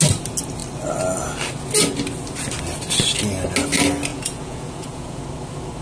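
A few light metallic clicks and knocks, with softer rustling in between, as a gloved hand sets a piece of sheet steel on a steel mesh table for welding. Three sharper knocks stand out, about two seconds apart.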